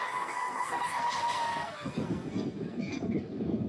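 RC speedboat's TP 4090 brushless motor and drive line running at speed on 6S, a steady high-pitched whine. About two seconds in the pitch drops away as the throttle comes off and the boat turns.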